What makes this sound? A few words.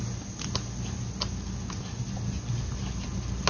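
screwdriver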